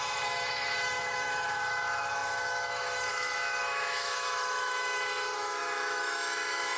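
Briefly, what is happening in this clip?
Diesel freight locomotive horn blowing for a grade crossing in three blasts.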